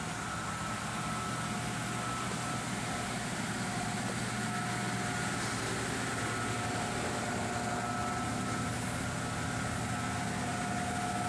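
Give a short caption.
A steady mechanical hum and hiss with a couple of faint, steady whining tones.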